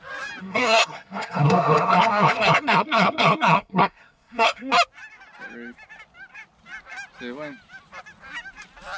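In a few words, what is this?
goose call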